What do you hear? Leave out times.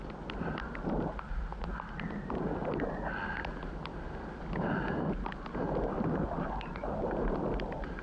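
Bicycle riding along a path covered in wet fallen leaves: steady wind noise on the microphone and tyre rumble over the leaves, with frequent small clicks and knocks from bumps.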